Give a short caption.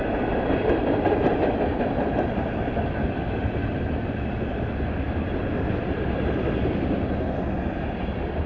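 Freight train passing close by.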